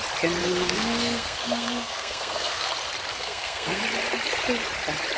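Steady rushing noise of rain and wind on the microphone. Over it, a voice hums a few short notes that slide up into a held pitch, several times.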